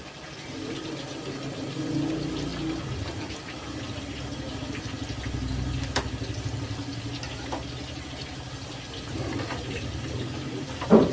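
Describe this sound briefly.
Chicken pakoras deep-frying in hot oil in a metal karahi, a steady sizzle and bubbling.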